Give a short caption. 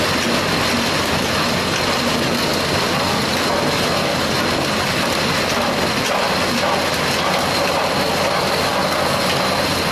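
Diesel engine of a sugar-cane elevator (loader) running steadily, mixed with the dense noise of cut cane being carried up the elevator and dropped into a punt.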